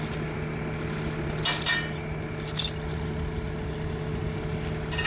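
Skid-steer loader engine idling steadily, with steel chain clinking and rattling a few times: about two seconds in, again a second later, and near the end.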